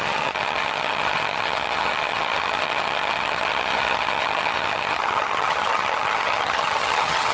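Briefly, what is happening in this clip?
Fire engines running at a fire scene: a steady engine and pump hum with a held whine, changing abruptly several times as the shot changes.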